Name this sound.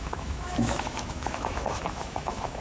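dog licking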